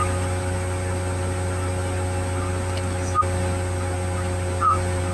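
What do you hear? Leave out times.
Steady electrical hum with a few faint, brief chirps and one click.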